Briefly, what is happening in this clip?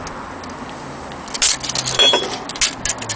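Small brass microscope being handled: scattered metallic clicks, clinks and knocks as its parts and a tape measure are moved against it, in clusters with a steady hiss between them.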